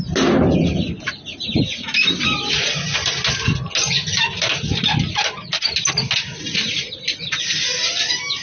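Caged pet birds chirping faintly and fluttering, over a run of clicks and knocks as a metal mesh door with bolt latches is handled, loudest in the first second.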